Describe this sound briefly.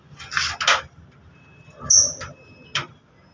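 Lovebirds calling in an aviary: about six short, shrill chirps and squawks at irregular intervals.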